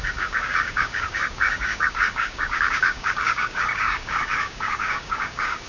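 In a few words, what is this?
duck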